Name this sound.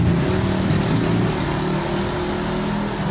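motor scooter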